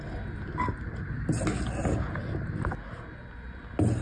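Steel spoon scooping crumbly puttu in a stainless-steel bowl: faint scraping and soft taps, with a sharper clink of spoon on steel about four seconds in.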